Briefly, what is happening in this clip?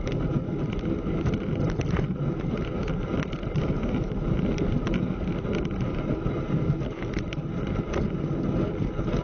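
Fat-tire bicycle rolling over packed snow: a continuous rumble of the knobby tires with frequent clicks and rattles from the bike.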